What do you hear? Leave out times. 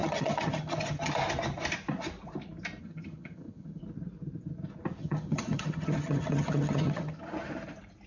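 Eheim Professionel 5e 350 canister filter starting up: water gurgling and splashing in irregular bursts as the newly connected filter primes and is not yet running smoothly.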